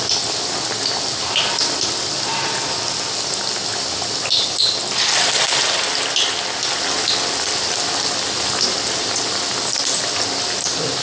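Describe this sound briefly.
Onion dal vadas deep-frying in oil over a high flame: a steady sizzle with scattered small crackles and pops.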